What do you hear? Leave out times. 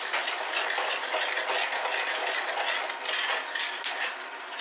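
Wooden spoon stirring sugar into melted chocolate and butter in a glass bowl: a continuous scraping and stirring.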